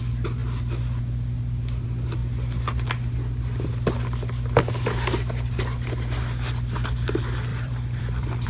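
Handling noise from a pair of suede lace-up block-heel boots being turned over and set down: soft rustles and scattered light clicks, a few sharper ones in the middle, over a steady low hum.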